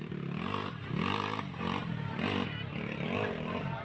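Enduro dirt bike's engine revving hard under load on a steep dirt hill climb, its pitch rising and falling five or six times as the rider works the throttle.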